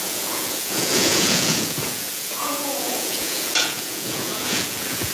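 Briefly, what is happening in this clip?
Handling noises over a steady hiss.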